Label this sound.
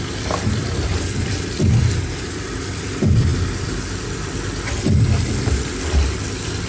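kitchen tap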